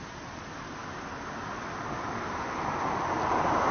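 Rushing road-traffic noise that swells steadily louder, as of a vehicle drawing near.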